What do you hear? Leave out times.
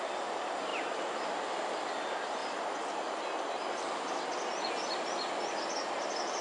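Steady outdoor background noise with no clear single source.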